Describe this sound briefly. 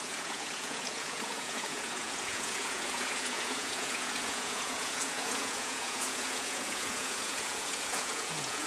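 Small waterfall spilling through a gap in a stone wall into a rocky brook.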